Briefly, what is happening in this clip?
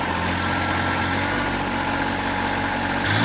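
Tractor engine powering a backhoe, running steadily.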